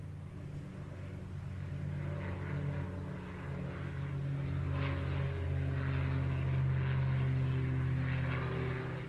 Crystal Bridges Museum of American Art, Bentonville, Arkansas, USA - Crystal Bridges Pond
Sound of the labyrinth weir system emptying into a pond at Crystal Bridges Museum of American Art interrupted by the sound of a plane.
Arkansas, United States, 8 October 2021, ~18:00